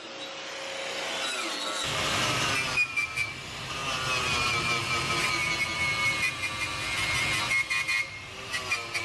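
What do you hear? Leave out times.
Electric angle grinder grinding on the aluminium frame rail of an Audi R8, a high whine that sags and wavers in pitch as the disc is pressed into the metal.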